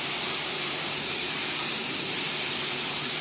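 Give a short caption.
Kärcher HD 9/20 three-phase high-pressure washer running steadily: its electric motor and crankshaft piston pump hum under the hiss of the water jet spraying onto plastic trays.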